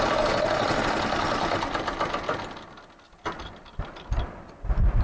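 Zig-zag sewing machine stitching, slowing and stopping about three seconds in, followed by a few faint knocks.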